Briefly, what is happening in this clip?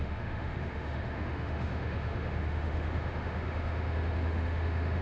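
A 1996 Isuzu Cubic KC-LV280N city bus with a manual gearbox, heard running on its route: the diesel engine pulls and eases off several times, with its pitch rising and falling.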